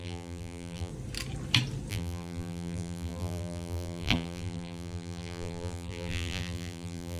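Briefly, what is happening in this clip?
Metal spatula scraping the charred skin off a fire-roasted eggplant on a steel plate, with several sharp clicks as the spatula knocks against the plates.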